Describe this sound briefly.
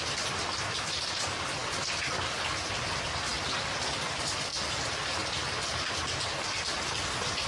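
Shallow stream running over rocks.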